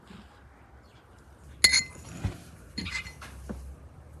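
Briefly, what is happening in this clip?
Spoon, tea glasses and dishes clinking on a table.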